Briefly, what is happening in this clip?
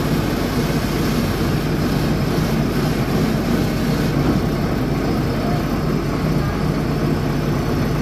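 Engine of a truck-mounted water-well drilling rig running steadily at an even, low hum.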